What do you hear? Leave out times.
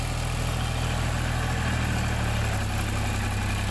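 Massey Ferguson 241 tractor's three-cylinder diesel engine running steadily while pulling an earth scraper loaded with sand, a low drone heard from the driver's seat.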